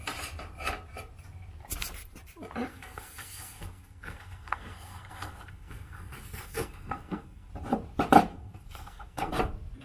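Sheet-metal trim being handled and fitted into place: irregular scraping, rubbing and light knocks of metal against metal and siding, with the sharpest knocks about seven and a half seconds in.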